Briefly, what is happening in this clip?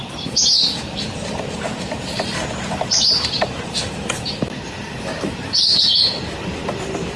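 Hand screwdriver driving screws through a loudspeaker's metal trim ring into the cabinet: light clicks of the tool with four short, high squeaks as the screws turn and bite.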